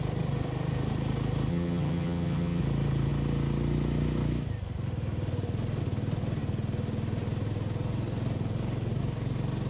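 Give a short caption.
Motorcycle engine running steadily while riding.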